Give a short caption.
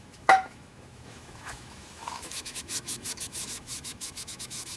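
A brief hiss of aerosol spray onto the metal carburetor plate of a small Tecumseh engine.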